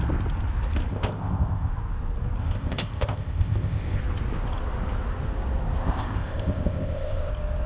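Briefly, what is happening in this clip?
Riding an electric scooter over pavement: steady wind buffeting on the microphone and low rumble from the small wheels, with a few knocks from bumps in the path.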